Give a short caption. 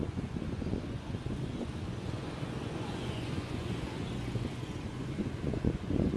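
Dense motorbike traffic heard from among the riders: many small engines running and tyre noise, with uneven wind buffeting on the microphone.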